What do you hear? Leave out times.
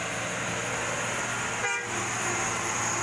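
Heavy truck engines running as trucks climb a steep, winding hill road, with a vehicle horn sounding.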